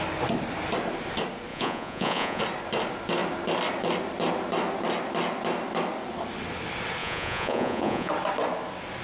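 Hammer tapping a steel bearing tool set on a bicycle rear hub, driving a cartridge bearing. The taps come about two or three a second for some seven seconds. After a short pause there is a quick flurry of several harder taps.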